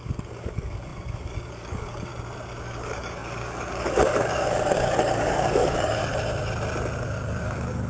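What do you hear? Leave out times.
Razor electric scooter riding over a rough dirt track: its small hard wheels rattle and rumble over the ground under the hum of the motor.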